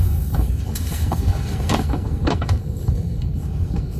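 A few sharp knocks and clunks on a small open boat, four or five spread over the few seconds, over a steady low rumble.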